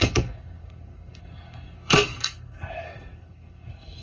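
Staple gun driving staples through a beaver pelt into a plywood board: a sharp snap at the start followed quickly by two lighter clicks, then two more snaps about two seconds in.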